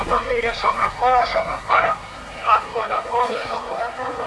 Speech > Conversation / Crowd
Vendedores mercado centro historico San Salvador
Vocal and ambient sound. Different street vendors offering chocobanano and other local products in the dissapeared market in the historic centre of San Salvador.
el, salvador, recording, ambient, san, field, central, street, america, vendors